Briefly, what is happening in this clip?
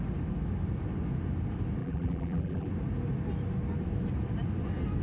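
Airbus A320's CFM56 turbofan engines heard from a cabin seat beside the wing.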